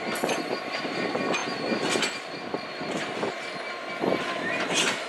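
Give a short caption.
Freight train shunting, with its wheels knocking irregularly over rail joints and points and a thin wheel squeal.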